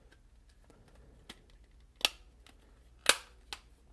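Plastic back case of a TI-83 Plus calculator being pressed and snapped into place: a handful of sharp clicks in the second half, the two loudest a second apart.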